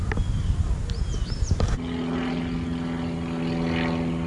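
Open-air background noise with a few sharp handling clicks and several short high chirps. About two seconds in, at a cut, a steady droning hum of several pitches takes over and holds level.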